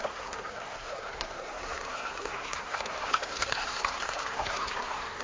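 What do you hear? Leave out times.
Shallow river running over stones: a steady rush and trickle of water, with occasional low thumps and brief knocks.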